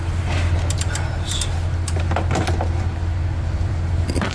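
Light clicks and knocks of hands working a serpentine belt onto the engine's pulleys, with a cluster of sharper clicks near the end, over a steady low hum.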